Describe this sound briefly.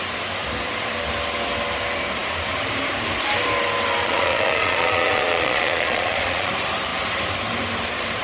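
O scale model trains running on the track, a steady rumble of wheels and motors.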